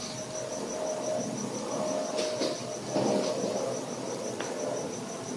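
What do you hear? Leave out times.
A cricket chirping faintly in a steady, rapid, evenly pulsed run of high chirps, with a few light clicks and knocks over it.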